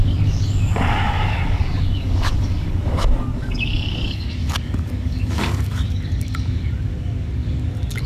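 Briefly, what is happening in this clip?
Outdoor ambience.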